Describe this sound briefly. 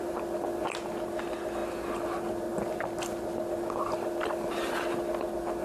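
Close-miked eating sounds.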